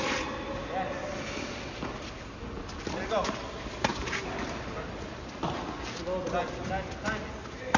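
Tennis balls being hit with racquets on a clay court: sharp pops of ball on strings about every four seconds, the loudest near the end, with fainter knocks of bounces and other hits between.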